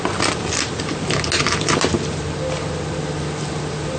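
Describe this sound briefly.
Light plastic clicks and taps from handling a 3D-printed RC car chassis and its wiring.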